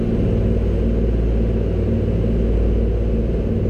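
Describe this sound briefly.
Twin Armstrong Siddeley Cheetah radial engines of an Avro Anson running at a steady drone, heard from inside the cockpit, most likely at full power for the takeoff and climb-out.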